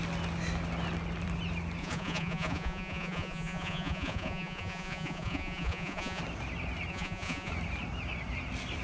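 A large flock of 12-day-old broiler chicks peeping continuously, many high peeps overlapping, over a low steady hum.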